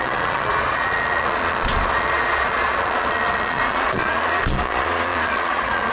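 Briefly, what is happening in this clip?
Engine-like drone running steadily.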